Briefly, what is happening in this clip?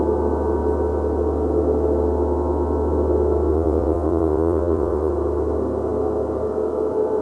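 Large gong played with a soft felt mallet.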